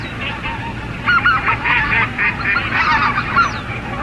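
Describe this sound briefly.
A flock of wild geese honking, many calls overlapping in bouts that swell and die away several times.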